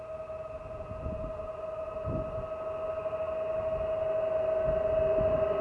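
A PKP Intercity electric multiple unit approaching: a steady whine from its electric drive grows steadily louder, and a second, lower tone joins near the end. A few low rumbling gusts come and go underneath.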